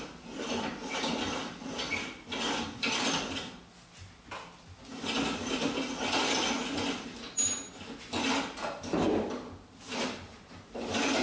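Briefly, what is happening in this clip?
Rope-and-pulley ceiling hoist lowering a cedar-strip kayak: the rope runs through the pulleys in a series of pulls, with creaks and rubbing between them.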